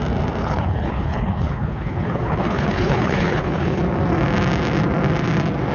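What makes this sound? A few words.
airplane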